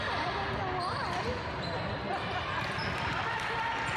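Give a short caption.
Indoor basketball game: a ball bouncing on the hardwood court, short high sneaker squeaks, and a steady mix of players' and spectators' voices calling and talking in a large gym.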